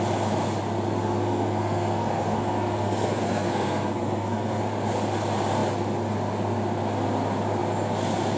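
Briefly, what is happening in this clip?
Railway ballast tamping machine working.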